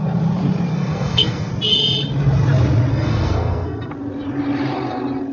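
A motor vehicle going past close by: a low engine rumble that comes up suddenly, holds for about four seconds and then fades away, with a short high-pitched squeal about one and a half seconds in.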